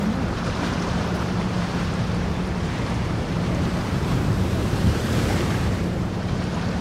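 Large motor yacht passing at cruising speed: a steady low engine hum under the hiss of water and its bow wash, with wind buffeting the microphone. The hiss swells briefly about five seconds in.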